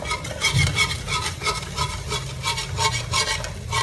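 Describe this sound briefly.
Tomatoes and egg frying in a pan: a steady sizzle full of rapid crackling pops, dropping back briefly a few times.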